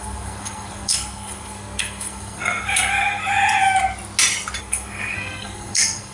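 A rooster crowing, one long crow about two and a half seconds in, then a shorter call about a second later. Sharp clicks of eating utensils against a steel rice bowl, four times, the two near the end loudest.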